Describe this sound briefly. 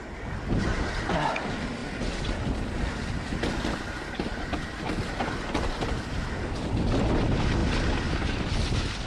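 Wind rushing over the camera microphone and mountain bike tyres rolling over a muddy dirt trail.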